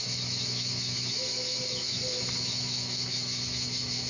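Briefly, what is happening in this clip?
Cicadas singing in chorus: a steady, high-pitched, rapidly pulsing buzz.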